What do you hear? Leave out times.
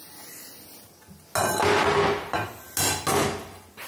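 Metal pots and pans clanking and rattling against each other as they are handled in a kitchen cupboard, in two bursts of clatter with a few single knocks around them.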